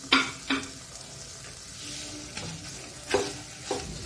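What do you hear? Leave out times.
Onion-and-spice paste (masala) frying in oil in a nonstick pan with a faint, steady sizzle.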